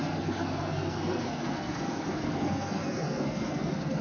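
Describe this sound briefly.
Sonalika RX 90 4x4 tractor working under load, driving a tractor-mounted Landforce mulcher that shreds straw stubble: a steady engine drone under the dense rushing hiss of the chopping rotor.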